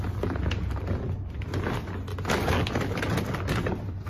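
Reusable shopping bag and product packaging rustling and crinkling as hands rummage through the bag, a rapid run of small clicks and scrapes, loudest about two and a half seconds in.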